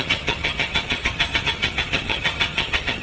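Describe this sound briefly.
Raccoon RA8036 1.4G ground fountain burning its white strobing flame: a loud rushing hiss that pulses rapidly and evenly, with a couple of sharp pops.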